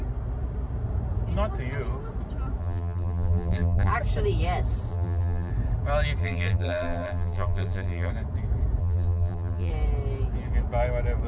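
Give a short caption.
Steady low rumble of a car on the road, heard from inside the cabin.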